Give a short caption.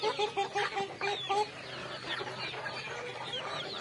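A flock of chickens, hens, roosters and young birds, clucking and calling over and over as they feed, many voices overlapping, with scattered sharp pecking clicks.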